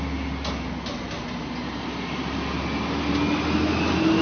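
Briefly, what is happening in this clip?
Peterbilt 320 garbage truck with an Amrep automated side-loader arm, its engine revving up and down with a rising and falling whine as the arm cycles.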